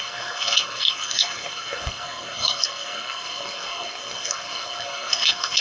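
Computer keyboard keys clicking in short irregular runs as text is typed, over a faint steady hum. The sharpest cluster of keystrokes comes about five and a half seconds in.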